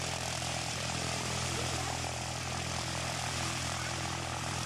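Cessna 172's piston engine and propeller running steadily on the ground, a constant-pitched drone that holds unchanged.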